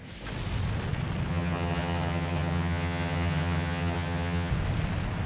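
Space Shuttle's three liquid-fuelled main engines igniting on the launch pad: a loud, steady rocket roar with a heavy, deep rumble. It comes in suddenly and builds to full strength within the first second.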